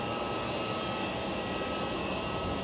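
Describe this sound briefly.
Loud, steady jet whine and rush of an airliner on the apron, with several high tones held throughout.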